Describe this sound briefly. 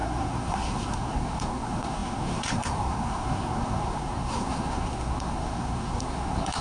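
Canon EOS Kiss camera shutters firing.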